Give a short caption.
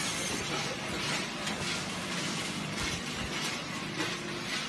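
Automatic ice packing machine running: a steady mechanical hum with scattered clicks and rattles throughout.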